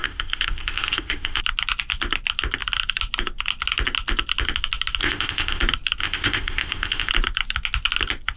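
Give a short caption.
Continuous typing on a KBDFans D65 mechanical keyboard with a polycarbonate case and plate, Creampaca linear switches and Durock v2 stabilizers.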